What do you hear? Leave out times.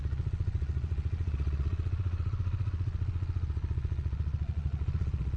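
Bajaj Dominar 400's single-cylinder engine idling steadily.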